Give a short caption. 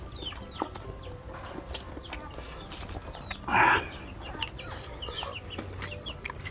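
Close-up eating sounds from a meatball and noodle soup: chewing, wooden spoons clicking against ceramic bowls, and wet slurps.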